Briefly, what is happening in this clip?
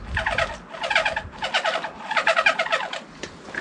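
A bottle tipped up for a long drink.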